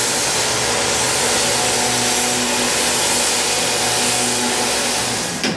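Tormach CNC mill spindle running at high speed while an end mill rough-cuts aluminum in an adaptive toolpath: a steady machining whine over a hiss of coolant spray. About five and a half seconds in there is a brief sharp knock, and the steady noise drops away.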